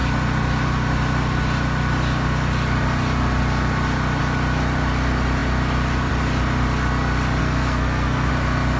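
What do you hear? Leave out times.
Steady low mechanical hum of running machinery, with a buzzing pitch that holds even throughout.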